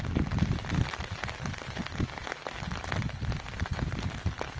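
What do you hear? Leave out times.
Rain falling steadily, a constant hiss, with irregular low rumbles coming and going underneath.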